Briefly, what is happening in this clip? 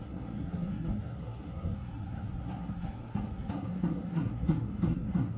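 An engine running steadily.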